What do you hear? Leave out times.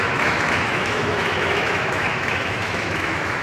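A small group applauding steadily and slowly fading.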